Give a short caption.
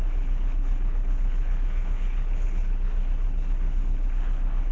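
Ship's diesel engine running with a steady, deep, pulsing rumble.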